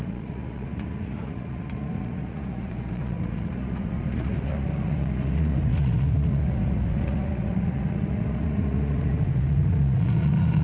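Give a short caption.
Bus engine and road noise heard from inside the passenger cabin while the bus drives along, a steady low rumble with a faint whine that rises slowly in pitch several times.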